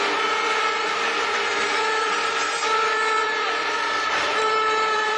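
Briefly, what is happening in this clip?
Stadium crowd noise with many air horns blowing at once: overlapping steady horn blasts at different pitches, starting and stopping, some sagging in pitch as they die away.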